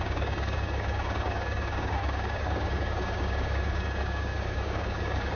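Steady low rumble of a news helicopter's rotors and engine, with a thin high whine held at one pitch throughout.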